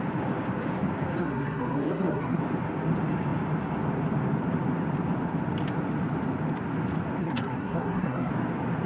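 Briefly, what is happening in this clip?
Steady road and engine noise of a car driving through a road tunnel, heard from inside the cabin.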